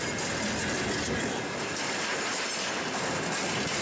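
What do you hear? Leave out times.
Covered hopper wagons of a freight train rolling past at close range: a steady rumble of wheels on rail, with clattering as the wheels cross the rail joints.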